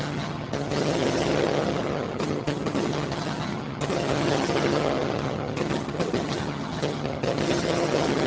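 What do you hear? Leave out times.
Fireworks exploding: separate sharp bangs, each trailing off.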